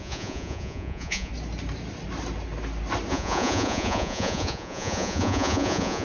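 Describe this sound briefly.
Artificial Christmas tree branches rustling and scraping as the tree sections are handled and pushed into a cardboard box.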